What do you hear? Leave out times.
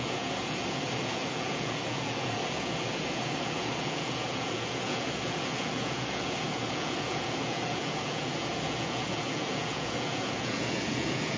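A steady rushing noise from a pot of mung bean soup simmering on a gas stove.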